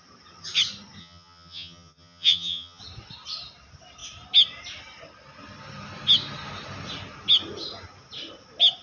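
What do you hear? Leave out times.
Baya weaver chirping.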